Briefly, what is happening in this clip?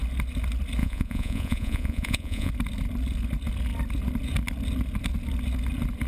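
Steady low rumble of wind buffeting and tyres rolling on a rough grassy dirt track, picked up by a bike-mounted GoPro camera on a moving mountain bike, with frequent small rattles and knocks from the bike over bumps.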